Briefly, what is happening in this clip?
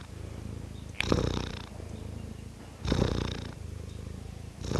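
Domestic cat purring steadily.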